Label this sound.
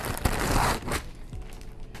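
plastic bag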